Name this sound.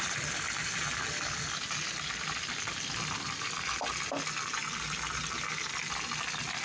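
frying food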